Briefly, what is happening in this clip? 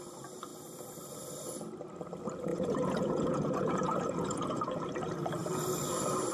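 Scuba regulator breathing underwater: repeated breaths.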